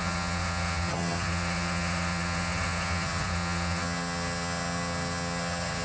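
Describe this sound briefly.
Steady electrical mains buzz with a dense series of even overtones.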